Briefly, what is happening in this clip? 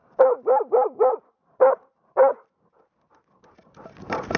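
Moose-hunting dog barking at bay in quick runs of short barks, close up from a camera on the barking dog itself. Between the runs come stretches of rustling and scraping as the dog moves through the brush.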